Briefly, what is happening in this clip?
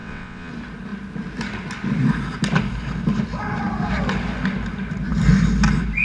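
Ice hockey rink play: sharp clacks of sticks and skates over a low rink rumble.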